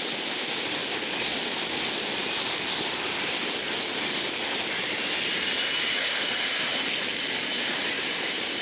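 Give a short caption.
Boeing RC-135's four turbofan engines running as the jet sits on the runway: a steady jet hiss.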